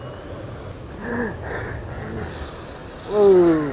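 A man's drawn-out groan, falling in pitch and the loudest sound, near the end, after a shorter grunt about a second in, made while straining against a hooked fish on a spinning rod.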